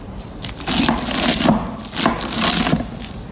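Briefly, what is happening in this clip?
Foam-bead slime (floam) crackling and crinkling as it is sliced and pulled apart by hand.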